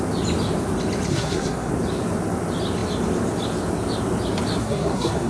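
Honey bees humming steadily around an open hive, with a bird chirping over and over in the background, mostly in the second half.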